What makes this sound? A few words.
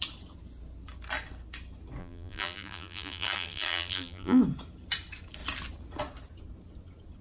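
crab shell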